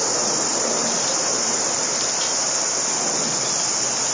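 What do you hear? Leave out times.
A steady, high-pitched chorus of insects with no break, over a low, even hum of distant city noise.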